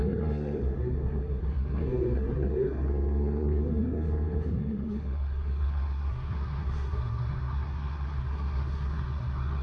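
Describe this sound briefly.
Heavy diesel truck engines running steadily at low speed.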